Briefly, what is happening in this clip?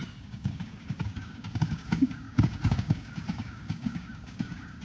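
Hoofbeats of a horse cantering on a sand arena, going over an oxer jump and cantering on: irregular dull thuds on the soft footing.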